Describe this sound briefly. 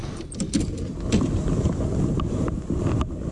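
Wind rumbling and buffeting on the microphone.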